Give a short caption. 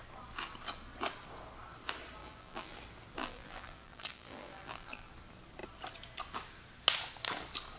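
Close-miked chewing of a mouthful of collard green leaf and rice: wet crunching and small mouth clicks at irregular intervals.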